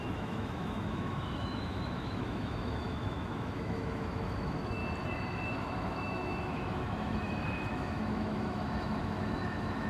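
Freight train rolling past: a steady rumble of wheels on rail, with thin high-pitched squeals that come and go, over the rush of shallow water.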